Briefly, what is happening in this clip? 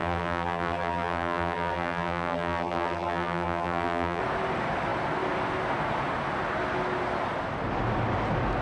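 Airliner jet engines running, a loud steady roar with a faint high whine.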